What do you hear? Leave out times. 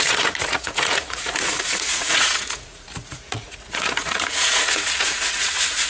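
Epsom salt crystals being poured from a scoop into a plastic tub, a dense patter of granules.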